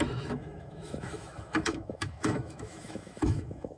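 Handling noise from a plastic cassette boombox: about six short clicks and taps, the loudest about two and a half seconds in.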